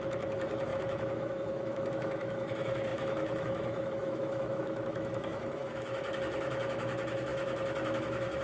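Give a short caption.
Bridgeport vertical milling machine running.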